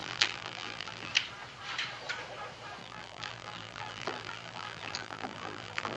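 Barn ambience of chickens clucking in short scattered calls, with light knocks and rustles of handling over a low steady background.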